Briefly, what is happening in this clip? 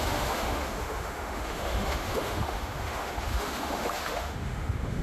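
Wind buffeting the microphone over small waves washing onto a sandy lakeshore, with light splashing in the shallows.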